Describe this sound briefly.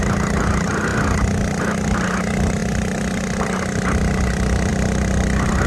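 Mini bike's small gas engine running as it is ridden along a paved road, its note holding fairly steady with small changes in speed.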